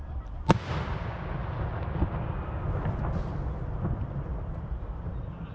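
Fireworks display: one loud shell burst about half a second in, its boom dying away over the next seconds, followed by a few fainter pops over steady low background noise.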